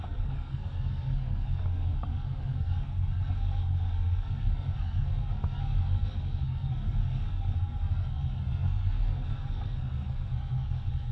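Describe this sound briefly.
Wind buffeting the onboard camera's microphone and water rushing along the hull of a racing yacht under sail, a steady low rumble.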